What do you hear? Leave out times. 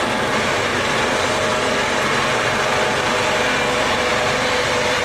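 Cessna 208B Grand Caravan's Pratt & Whitney Canada PT6A-114A turboprop running at low taxi power.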